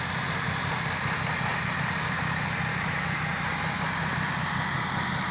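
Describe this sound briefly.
Valtra N103 tractor's four-cylinder diesel engine running steadily under load while driving a front-mounted Trejon Optimal snow blower. The spinning blower adds an even rushing noise as it throws snow out of its chute.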